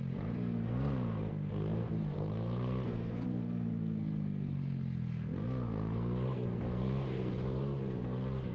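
Small dirt bike engine revving up and down, its pitch dipping and rising several times as the throttle is worked, over a second engine running at a steady pitch.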